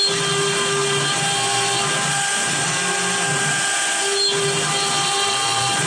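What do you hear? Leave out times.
3 kW air-cooled CNC router spindle running with a steady high whine while a V-bit engraves a hardwood board.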